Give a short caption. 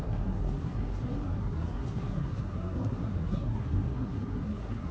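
Low, steady road and engine rumble of a moving car, heard from inside the cabin.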